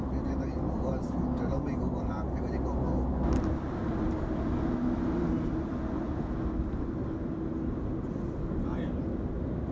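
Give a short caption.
Steady road and engine noise heard from inside a car's cabin at expressway speed, a continuous low rumble of tyres and engine.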